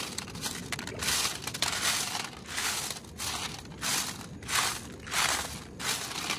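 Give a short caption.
Wet river pebbles being raked by hand across a perforated metal sieve tray.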